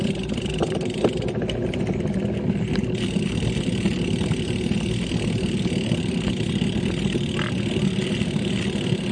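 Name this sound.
road traffic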